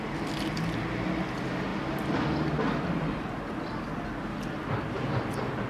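Street background noise: a steady low engine hum from traffic under a general outdoor haze, with a few faint clicks.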